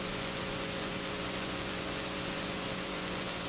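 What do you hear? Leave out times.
Steady electrical mains hum with hiss, with no game sound or commentary.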